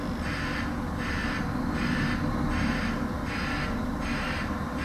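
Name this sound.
reversing alarm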